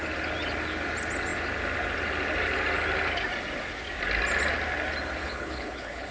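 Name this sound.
engine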